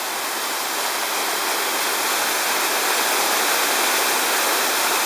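Steady rush of falling water from a mountain canyon stream and waterfall: an even, unbroken hiss with no splashes.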